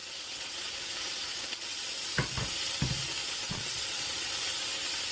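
Chicken pieces frying in oil in a non-stick frying pan, sizzling steadily. A metal spoon stirring them clicks and knocks against the pan a few times, most around the middle.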